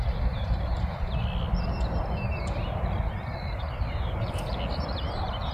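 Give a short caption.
Small birds chirping and singing on and off over a steady low outdoor rumble, faint overall.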